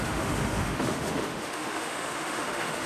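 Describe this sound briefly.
Steady engine and tyre noise heard from inside a route bus as it drives along a snow-covered road.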